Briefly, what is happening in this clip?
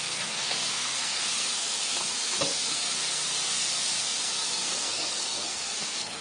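Deep-frying: hot oil sizzling steadily as coated crabs fry in a wok.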